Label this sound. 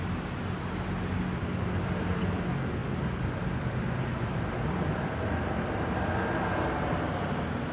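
vehicle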